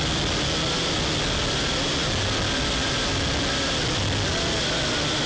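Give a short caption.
A drone's electric motors and propellers running steadily and loud, close to the drone's own camera microphone: a high whine over a rushing noise, with lower tones that waver slightly in pitch as the thrust changes.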